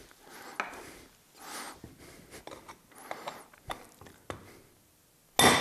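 Rubber hammer striking a drift set against the rocker shaft of an aluminium Ironhead Sportster rocker box, to drive the shaft out. A few faint taps and handling clicks come first, then one sharp, loud blow near the end that rings briefly.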